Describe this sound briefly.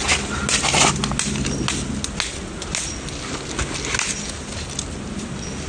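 A stick being worked through dry leaf litter and twigs on the forest floor, crackling and rustling.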